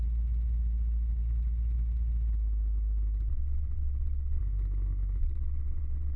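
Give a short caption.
Suzuki Burgman 650 scooter's parallel-twin engine running steadily under way, with heavy wind rumble on the microphone. The engine note shifts a few times as the scooter's speed changes.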